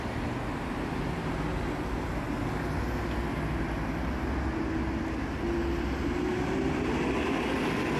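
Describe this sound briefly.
Steady road traffic of cars and lorries.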